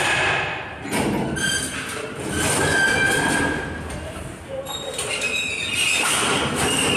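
Collapsible steel grille gate of a lift being slid open and then pulled shut, rattling and clanking along its track in several bursts, with a metal squeal near the middle and again near the end.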